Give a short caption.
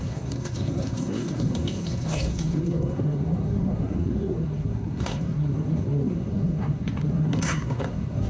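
Kitchen tap running into a stainless steel sink as eggplants are rinsed under it, with several sharp knocks of the vegetables and utensils against the sink.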